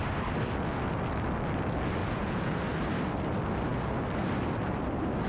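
Wind buffeting the microphone of an action camera on a selfie stick, held up in the airflow under a parasail: a steady, loud rush with heavy rumble.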